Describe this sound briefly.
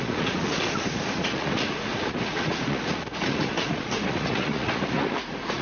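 Passenger train running along the line, heard from an open carriage window: a steady rumble of wheels on rail with the clickety-clack of many sharp, irregular clicks as the wheels cross rail joints.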